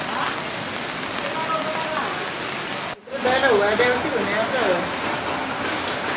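Steady rain falling, a constant hiss, with people's voices in the background. The sound drops out briefly a little before halfway, then carries on.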